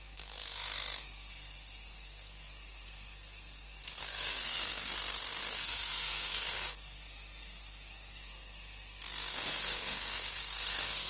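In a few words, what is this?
bench grinder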